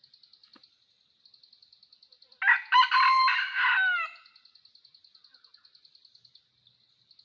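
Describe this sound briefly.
Red junglefowl (labuyo) crowing.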